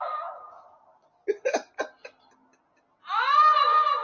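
A woman's loud, high-pitched cry, rising and then held, starts about three seconds in: an exaggerated moan-scream from a comedy skit played back. Before it come a few brief snickers.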